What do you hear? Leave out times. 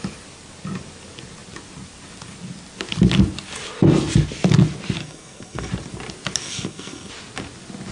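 Handling of small vape parts at a table: faint clicks and rustles.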